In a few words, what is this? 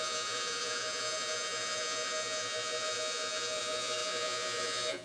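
machine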